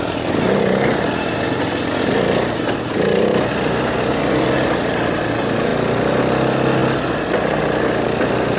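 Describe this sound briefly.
Quad-bike ATV engine running as it rides along, holding a fairly steady pitch.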